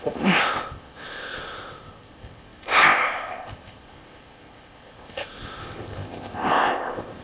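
A man sighing heavily three times, a few seconds apart, as he sits up in bed hung over and nauseous from drinking.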